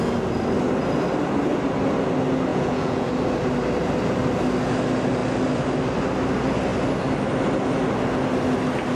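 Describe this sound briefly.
Steady road and wind noise of a moving tour bus heard from its upper deck.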